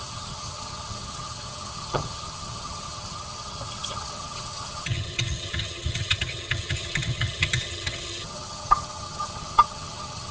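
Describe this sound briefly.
Julienned potato strips sizzling in a nonstick wok while a wooden spoon stirs them, scraping and tapping the pan.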